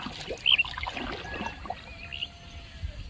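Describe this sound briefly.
Small rowboat being paddled across a lake.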